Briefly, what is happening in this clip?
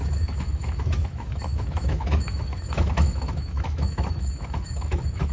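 A carriage horse's hooves clip-clopping steadily on a forest track, over a steady low rumble.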